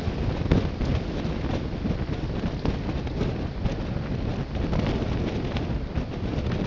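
Wind buffeting the microphone of a camera riding on a road bicycle at speed: a steady low rumble, with a sharper knock about half a second in.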